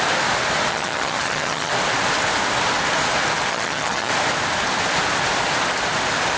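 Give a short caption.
Heavy rain pouring down steadily, with water streaming off a roof edge; an even, unbroken hiss.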